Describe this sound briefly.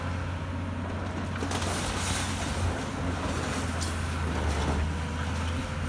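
Kobelco tracked excavator's diesel engine running steadily under load as its arm tears into a brick wall.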